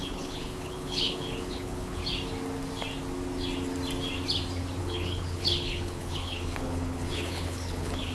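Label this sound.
bird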